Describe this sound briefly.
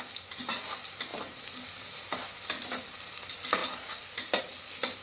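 Sliced onions and green chillies frying in hot oil and ghee in a pressure cooker, sizzling. A metal spatula stirs them, scraping and knocking against the pot.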